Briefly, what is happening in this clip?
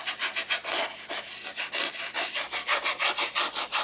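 A paintbrush scrubbing oil paint into textured canvas with quick back-and-forth strokes. A few separate strokes come first.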